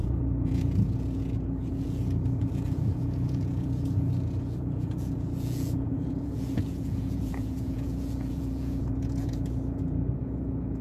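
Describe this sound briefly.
Car engine and road rumble heard from inside the cabin while driving slowly, a steady low hum with a couple of sharp clicks along the way.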